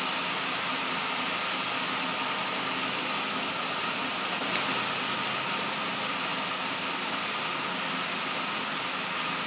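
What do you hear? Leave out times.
Vegetables frying in oil in a wok on a gas stove: a steady sizzling hiss.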